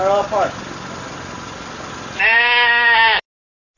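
A sheep bleats once, loud and drawn out for about a second, from a little past the middle, and cuts off abruptly into dead silence. A short pitched call sounds near the start. A steady low car-engine hum runs underneath.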